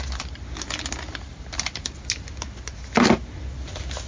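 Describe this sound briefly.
Plastic packaging crinkling and accessories being set down in a laptop's packaging box: scattered short rustles and light knocks.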